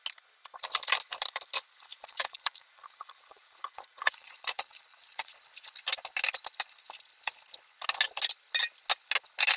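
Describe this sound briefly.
Irregular close-up clicks, clinks and rustling of small objects being handled.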